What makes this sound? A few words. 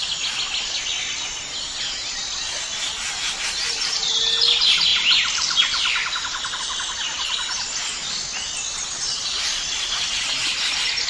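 bird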